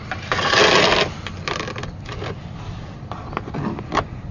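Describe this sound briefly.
Work under a car: scattered clicks, clatter and scraping of tools and parts being handled.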